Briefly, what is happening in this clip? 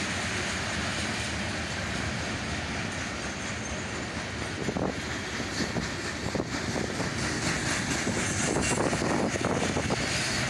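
Freight train of tank cars and boxcars rolling past at speed.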